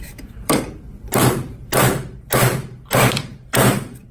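Steel claw hammer driving a nail into a pine board: six blows a little over half a second apart, the first one lighter, the nail sinking until its head is nearly flush with the wood.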